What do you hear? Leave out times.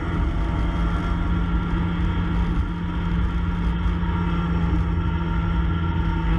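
Race-prepared Mini Cooper S's four-cylinder A-series engine at racing speed, heard loud from inside the cabin.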